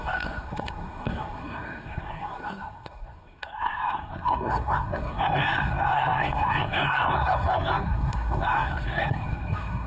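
Players and spectators shouting and calling from across an open football pitch, too distant to make out. There are a few sharp thuds from a football being kicked in the first second or so and another about nine seconds in. The sound drops out briefly a little past three seconds.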